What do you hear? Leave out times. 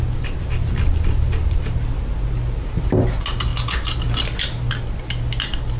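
Small metal parts of a spinning reel's bail assembly being handled: light scattered clicks.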